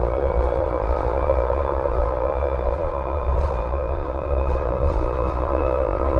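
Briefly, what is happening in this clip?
Suzhou New District Line 1 tram running along the track, heard from inside its cab: a steady rumble of wheels on rail and running gear, with a faint whine slowly rising in pitch.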